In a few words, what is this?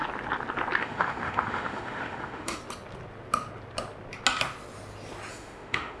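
boiling water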